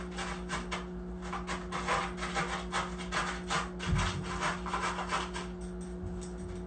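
A chopstick jabbed again and again into gritty lava-rock and pumice bonsai soil: an irregular run of short crunching scrapes, several a second, as the stones are punched down around the azalea's roots to close the air pockets and settle the tree. A steady low hum sits underneath.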